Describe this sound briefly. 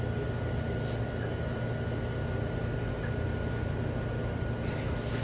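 Steady machine hum in a small room with scattered light taps from puppies moving about on a concrete floor.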